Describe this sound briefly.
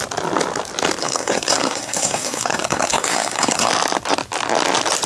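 Plastic toy packaging being opened by hand: steady crinkling and rustling of the plastic blister pack and bag, with sharp crackles and rips.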